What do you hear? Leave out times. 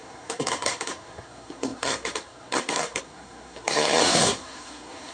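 Handling noise: irregular short bursts of rustling and rubbing.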